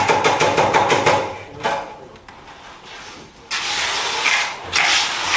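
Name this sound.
concrete tamping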